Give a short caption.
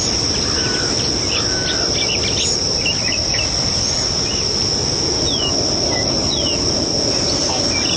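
Steady insect chorus: two unbroken high-pitched trills carry through without a pause, with scattered short falling chirps over them.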